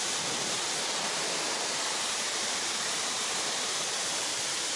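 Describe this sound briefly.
Pressure washer's water jet, through a green-tipped nozzle, rinsing snow foam off car paintwork: a steady, loud hiss of spray striking the bodywork.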